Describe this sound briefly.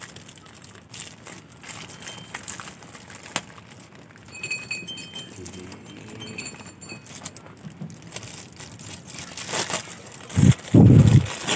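Aluminium foil crinkling and rustling as fingers pick open a foil-wrapped bundle, in many small crackles.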